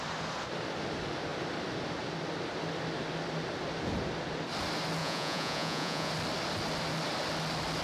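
Wind rushing over the open deck of a moving car ferry, over the ship's low, steady engine hum. The hiss turns brighter about four and a half seconds in and settles again near the end.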